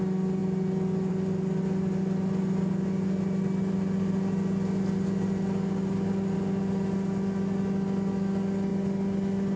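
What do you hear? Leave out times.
1974 Wayne wood chipper's engine running steadily at speed.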